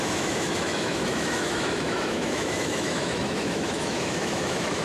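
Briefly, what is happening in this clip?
Freight cars (covered hoppers and boxcars) rolling past at close range: a steady clatter of steel wheels over the rail joints.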